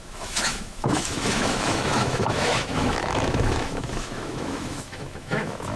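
Handling noise: a few light knocks and a rubbing scrape.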